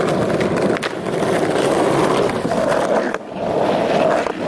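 Skateboard wheels rolling over asphalt: a steady rumble with a few sharp clicks, and a short lull a little past halfway before the rolling picks up again.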